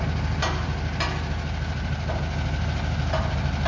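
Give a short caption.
Diesel engine of an Indo Power pick-and-carry crane running steadily, with about nine short, sharp clicks or knocks at irregular intervals over it.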